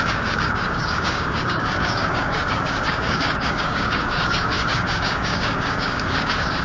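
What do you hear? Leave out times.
Paintbrush bristles scrubbing over ribbed vinyl window trim as a stain remover is worked in: a continuous fast scratching, over a steady background drone.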